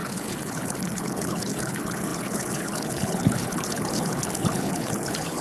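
Thin jets of water from a splash-pad sprayer spattering onto wet concrete and onto a child's face: a steady trickling patter with many small droplet ticks.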